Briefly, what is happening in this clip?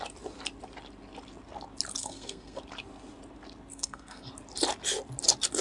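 Close-miked chewing and lip-smacking of grilled spiny lobster meat, with many sharp, irregular mouth clicks and the shell being broken open. A steady low hum runs underneath.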